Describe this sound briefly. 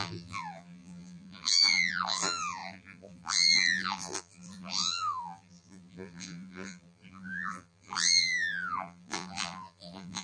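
Young kittens mewing over and over.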